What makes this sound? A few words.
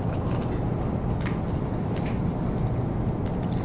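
room tone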